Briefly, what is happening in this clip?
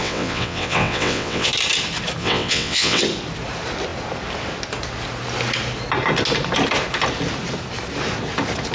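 Hand ratchet and socket undoing the bolts of the rear engine mount: bursts of quick ratchet clicking and metal clinks of tool and bolts.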